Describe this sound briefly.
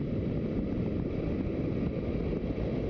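Loud, steady, low rumble of wind rushing over a camera riding on a 4 m ASW 20 model glider in flight, with no motor tone.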